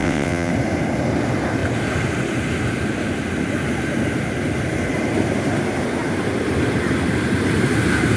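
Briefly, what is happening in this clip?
Sea surf breaking and washing up the sand as a steady rushing noise.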